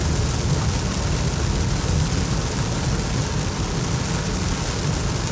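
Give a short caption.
Steady rumble of a car driving on a wet highway, heard from inside the cabin, with heavy rain hissing on the windscreen and roof.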